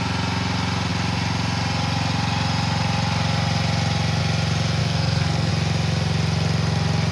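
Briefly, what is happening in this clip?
AGT Industrial LH12R 1-ton mini excavator's small engine idling steadily.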